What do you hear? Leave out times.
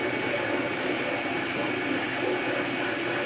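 MakerBot Replicator 2 3D printer running a print: its stepper motors whir and whine steadily as the extruder travels back and forth laying down PLA, over the constant noise of its fans.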